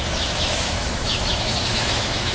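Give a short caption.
Dry pastel scratching and rubbing across sketchbook paper in short bursts of strokes, with a bird chirping faintly a few times.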